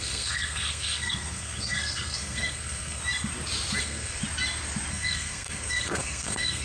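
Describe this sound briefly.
Small birds chirping repeatedly in the background over steady outdoor noise.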